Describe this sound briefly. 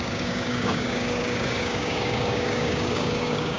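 A motor vehicle's engine running steadily.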